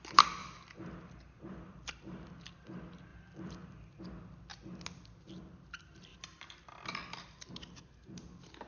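Plastic slime tub being handled and opened, with a sharp snap about half a second in, followed by scattered clicks and plastic crinkling. Near the end comes soft squelching as clear slime is pushed out and kneaded by hand.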